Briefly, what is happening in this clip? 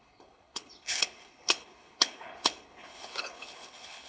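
Sharp metal-on-metal taps from a hand tool striking a small drum-brake part.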